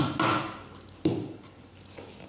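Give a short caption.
A metal spoon scooping ground mackerel paste into a food chopper's clear bowl.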